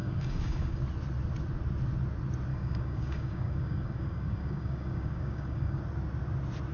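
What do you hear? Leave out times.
Steady low rumble of wind buffeting the microphone, with a few light clicks from handling a spinning rod and reel.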